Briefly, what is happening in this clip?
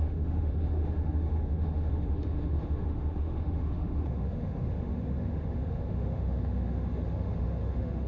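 Military truck driving at steady speed, its engine and road rumble heard from inside the cab: a constant deep drone.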